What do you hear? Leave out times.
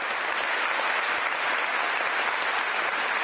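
Large crowd applauding steadily.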